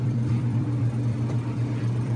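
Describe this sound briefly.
Steady low mechanical hum that swells and fades slowly, with a few faint clicks.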